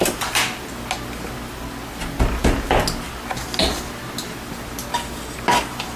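A red measuring cup clicking and knocking against a stainless steel mixing bowl and a plastic flour tub as flour is scooped and tipped in. The light, irregular knocks are loudest about two and a half seconds in.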